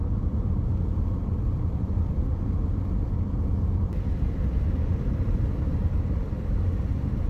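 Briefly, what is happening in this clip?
Car driving at a steady speed: a continuous low rumble of tyre, road and engine noise.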